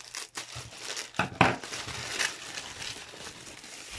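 Plastic bubble wrap crinkling and rustling as it is cut open with scissors and pulled off a resin doll, with a few sharp crackles, the loudest about one and a half seconds in.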